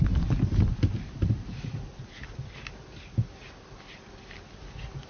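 Low, close rubbing and bumping as a cat is brushed with a silicone brush and pushes against it. It is loudest in the first second and a half, with one soft knock about three and a half seconds in.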